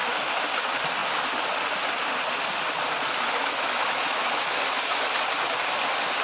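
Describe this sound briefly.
Waterfall splashing into its pool.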